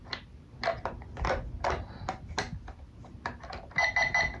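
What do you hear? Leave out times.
A talking alarm clock being set.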